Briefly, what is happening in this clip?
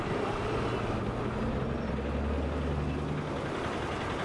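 Motorcycle ride through slow town traffic: a steady rush of engine and road noise.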